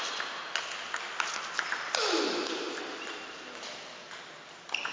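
Celluloid-type table tennis balls clicking off paddles and the table, a string of sharp, irregular ticks from play at more than one table. About two seconds in, a short sound glides down in pitch over the clicks.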